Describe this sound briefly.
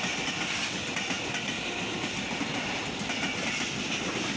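An express train running through the station at high speed.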